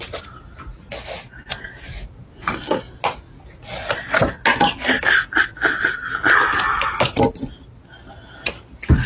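A bullet journal notebook and loose papers handled on a desk: rustling and sliding with many light clicks and taps, busiest in the middle of the stretch.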